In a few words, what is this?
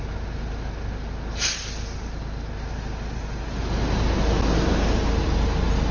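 diesel engine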